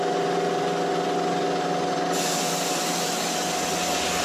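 Bridgeport EZ Trax CNC knee mill running with a steady motor whine as a 3/4-inch four-flute high-speed steel end mill interpolates a combustion chamber in a VW cylinder head. About halfway through, a loud hiss of a compressed-air blast at the cut starts and keeps going.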